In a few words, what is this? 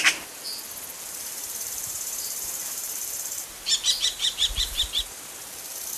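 bird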